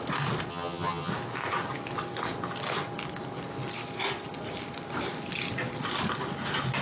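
Plastic-wrapped polymer clay blocks being handled and set into a cardboard box: faint, scattered light taps and crinkles of the wrappers.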